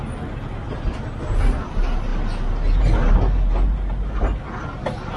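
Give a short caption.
Inside the cabin of a moving TNSTC bus.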